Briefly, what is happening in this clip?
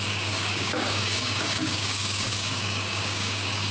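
Liver and chicken gizzard stew with carrots and potatoes sizzling in a pan, with a series of short knocks against the pan as the food is worked.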